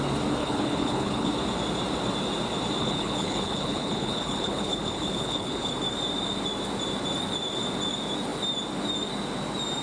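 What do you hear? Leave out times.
Train running on the main line with a high, steady wheel squeal over the rumble of the wheels.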